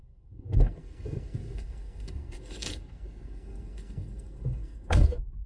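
A car door opens with a clunk, letting in outside noise and rustling with small clicks, and is shut again with a loud thud near the end.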